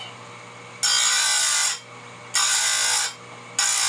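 Electric chain grinder's spinning wheel grinding a saw-chain cutter tooth in three short, loud dips, each under a second and about a second and a half apart. The motor hums faintly in between. The light dips are taken rather than jamming the wheel down, to keep heat off the tooth.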